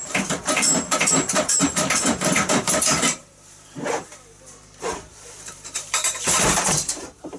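Clattering, clicking and knocking as a cut-off bicycle frame section is handled and turned in the hands, dense for about three seconds, then a few single knocks and a brief rustle near the end.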